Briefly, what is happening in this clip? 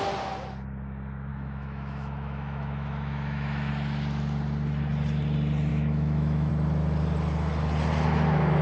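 Semi trucks driving past on a highway.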